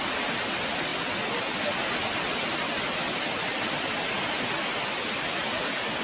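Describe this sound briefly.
Large waterfall pouring into its plunge pool: a steady, unbroken rush of falling water and spray.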